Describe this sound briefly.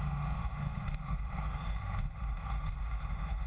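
Kawasaki Ninja 250 parallel-twin engine running under way.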